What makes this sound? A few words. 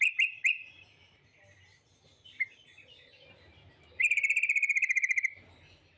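bulbul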